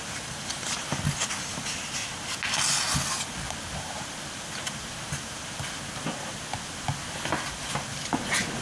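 Paper stickers being peeled off a sticker sheet and pressed onto a planner page: light paper rustling, a sharp click nearly two and a half seconds in followed by a short papery rasp, and scattered small taps and clicks near the end.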